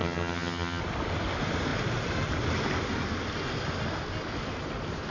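Steady wind buffeting the microphone over the wash of sea waves.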